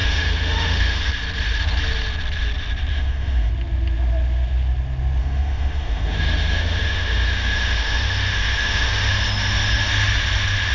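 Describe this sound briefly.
Polaris Slingshot engine running on the move, its pitch rising and falling several times as it speeds up and eases off, over a heavy low rumble of wind and road noise picked up by a camera on the hood.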